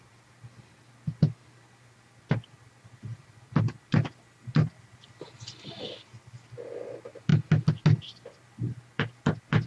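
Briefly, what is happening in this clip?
A paintbrush handle tapped down on paper again and again to stamp short lines of white acrylic paint. The sharp taps come in quick clusters of two to four, with pauses between.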